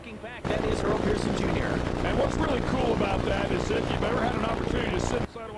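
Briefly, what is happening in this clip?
A field of dirt late model race cars with V8 engines running hard at speed, loud and dense.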